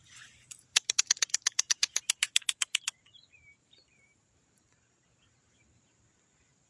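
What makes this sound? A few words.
clicking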